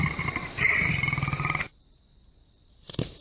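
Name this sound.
monkey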